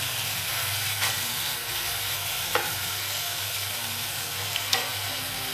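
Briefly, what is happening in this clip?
Chicken pieces sizzling as they fry on high heat in a stainless-steel kadai, stirred with a steel ladle that clinks against the pan a few times, over a low steady hum.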